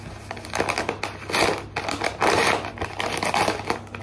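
Yellow padded paper mailing envelope crinkling and rustling as it is handled and opened by hand, in irregular bursts, the loudest about one and a half seconds in and again around two and a half seconds in.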